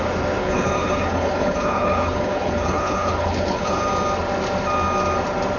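A vehicle back-up alarm beeping about once a second, each beep about half a second long, over the steady running of a diesel truck engine.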